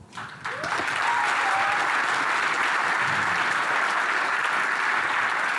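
Large seated audience applauding, a dense steady clapping that starts about half a second in after a moment of near silence and eases off near the end.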